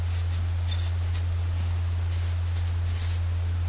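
Sharpie felt-tip marker writing on paper: a series of faint, short scratchy strokes as a word is written out, over a steady low hum.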